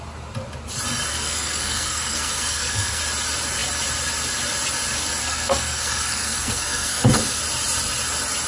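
Kitchen tap turned on about half a second in, water running steadily with a hiss, with three sharp knocks; the last two, near the end, are the loudest.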